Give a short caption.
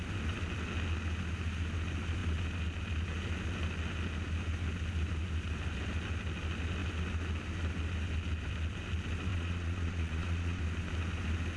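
Helicopter in steady flight: rotor and engine running as a continuous loud low drone with a hiss higher up.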